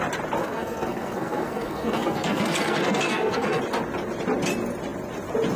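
JCB 3DX backhoe loader working under load as its rear bucket digs into the mud and lifts out, with scattered knocks and scrapes. It is loudest around the middle.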